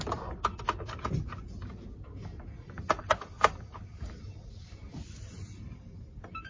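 Clicks, taps and knocks of hands handling the bare Xbox One S chassis and its cables, many in the first half and loudest about three to three and a half seconds in, followed by a brief high tone about six and a half seconds in, as the console is powered up.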